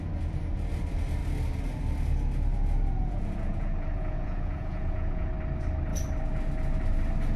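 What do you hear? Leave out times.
Inside an Irisbus Crealis city bus under way: steady engine and road rumble, with a faint whine that slowly rises and falls in pitch.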